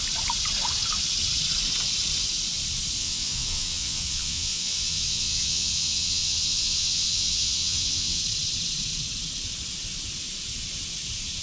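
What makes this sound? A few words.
river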